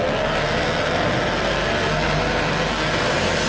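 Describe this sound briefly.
A pack of motorcycle-engined cross cars racing on a dirt track. Many engines run at high revs together, their pitches wavering up and down as the drivers shift and throttle through the corner.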